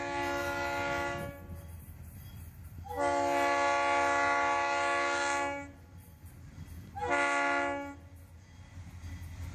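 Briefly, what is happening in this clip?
Florida East Coast Railway diesel locomotive's air horn, a chord of several notes, sounding the grade-crossing signal: two long blasts, a short one.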